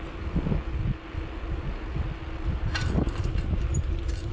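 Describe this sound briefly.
Bicycle riding noise on a paved street: a steady low rumble of wind on the camera microphone and tyres on the road. A faint steady hum runs underneath, with scattered clicks and knocks from the bike.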